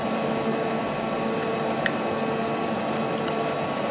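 Steady machine hum of an idling Fanuc-controlled CNC lathe with its spindle stopped, holding a few even tones. Two short clicks of control-panel keys being pressed come about two seconds in and near three and a half seconds.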